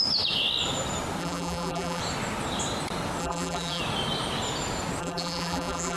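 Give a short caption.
A small songbird singing outdoors.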